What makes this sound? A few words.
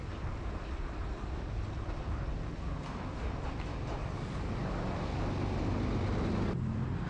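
traffic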